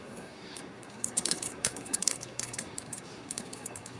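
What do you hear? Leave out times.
Typing on a computer keyboard.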